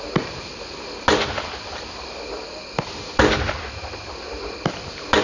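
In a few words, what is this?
fireworks cake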